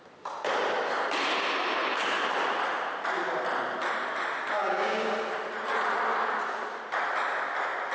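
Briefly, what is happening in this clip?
Table tennis rally: the celluloid ball clicks sharply off rubber paddles and the table in quick succession, echoing in a hard-walled hall, with voices in the background.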